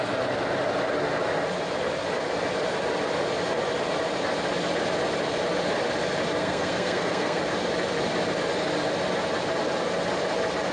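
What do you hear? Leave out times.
Mainland VTL-1600 CNC vertical turning lathe with its rotary table spinning empty, no tool cutting: a steady mechanical whir.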